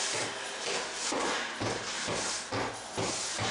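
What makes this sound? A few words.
knocking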